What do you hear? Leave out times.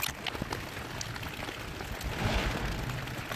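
Hand work on an engine.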